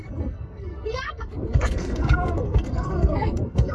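Children's voices in a car cabin over a steady low rumble, with several sharp knocks or thumps from about two seconds in as a child moves around between the seats.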